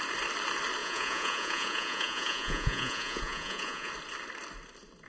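A large seated audience applauding, the clapping dying away near the end.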